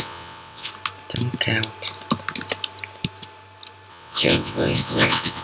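Typing on a computer keyboard: irregular runs of keystroke clicks as code is entered, thinning out briefly past the middle.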